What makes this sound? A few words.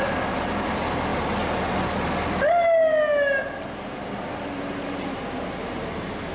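fire engine siren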